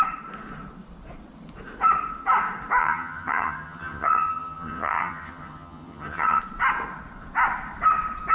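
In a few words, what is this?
dog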